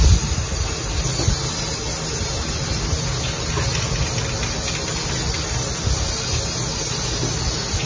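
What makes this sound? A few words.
spray can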